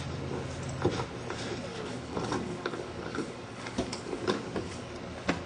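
A dozen or so irregular light clicks and knocks, with a low hum that drops away about half a second in.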